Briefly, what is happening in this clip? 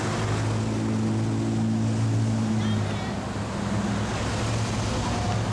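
Street traffic noise.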